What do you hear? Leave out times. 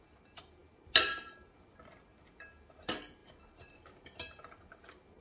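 Metal kitchen tongs clinking and tapping against a glass bowl and a ceramic plate in a string of irregular clinks.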